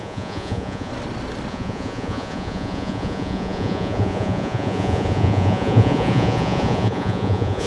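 Vehicle engine and road noise, a steady low hum that swells to its loudest about six seconds in and then eases off.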